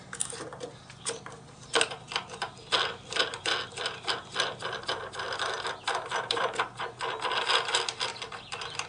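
Ratchet wrench clicking in quick, uneven runs as a fastener on a small engine's air-cleaner housing is backed off.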